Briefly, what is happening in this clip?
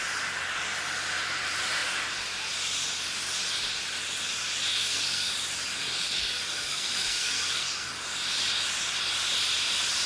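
Helicopter running on a helipad.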